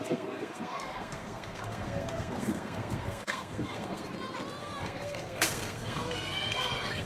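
Several voices calling out and cheering, some high-pitched, with no clear words, and one sharp knock about five and a half seconds in.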